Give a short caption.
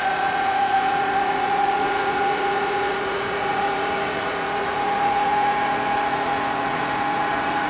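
GE90-115B high-bypass turbofan spooling up on a burst to takeoff thrust while ingesting a heavy water spray.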